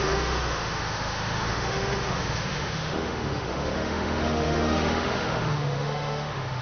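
A motor vehicle engine running, a steady low hum whose pitch rises and falls in the second half.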